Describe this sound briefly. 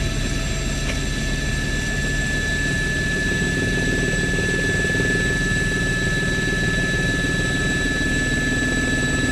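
Helicopter turbine and rotor noise heard inside the cabin: a steady low rumble under a high, steady whine.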